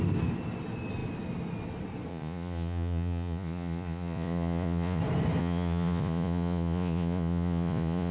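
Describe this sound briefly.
MAN NG313 articulated bus's D2866 LUH turbocharged horizontal inline-six diesel idling at a stop, with the high whine of its hydraulic cooling fan.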